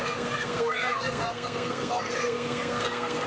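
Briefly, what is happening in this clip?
Passenger train running, heard from inside a crowded coach: a steady rumble with a constant hum, under people talking.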